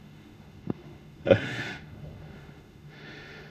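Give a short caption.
A person laughing hard.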